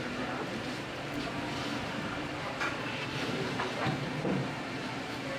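Steady background room noise of a restaurant, with faint distant voices and a single short click about two and a half seconds in.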